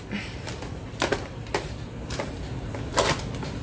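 Cooked snow crab legs clicking against each other and a plastic bowl as they are shuffled by hand, a handful of separate clicks over a low hum.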